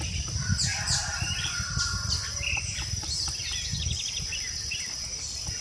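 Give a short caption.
Forest ambience: a steady high-pitched insect buzz with scattered short bird chirps and calls, over a fluctuating low rumble.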